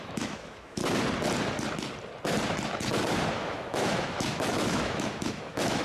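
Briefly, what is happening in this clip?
Blackboxx Pyro-Spektakel Level 1 firework battery firing a rapid, nearly unbroken run of shots and star bursts, with a few short lulls between volleys.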